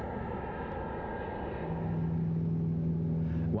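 Jet airliner flying past, its engines making a broad rushing noise with a steady whine that fades over the first couple of seconds. From about halfway a steady low engine drone takes over.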